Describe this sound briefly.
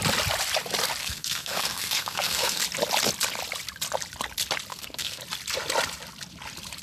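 Shallow muddy water splashing and sloshing in irregular bursts as hands grope through it and legs wade in the mud.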